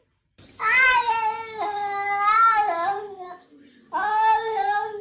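Cat yowling: two long, wavering calls, the second starting about three and a half seconds in.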